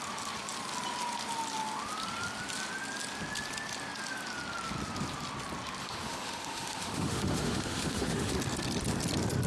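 A siren wailing, its pitch climbing for about two seconds and then sliding down for about three, over and over. A louder rushing noise joins it about six and a half seconds in.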